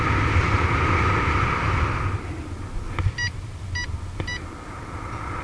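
Wind rushing over the microphone in paragliding flight, with three short beeps about half a second apart near the middle, typical of a paragliding variometer's climb tone.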